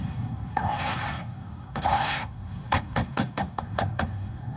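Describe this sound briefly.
A metal fork stirring and scraping round the inside of a metal camping pot of watery stew.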